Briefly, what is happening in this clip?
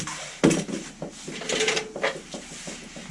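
Workshop handling noises: scattered knocks and clicks of tools and metal parts being handled.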